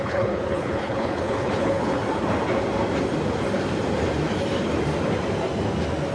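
London Underground Central line train running in alongside a sharply curved platform: a loud, steady rumble of wheels on rail with a steady high whine held over it.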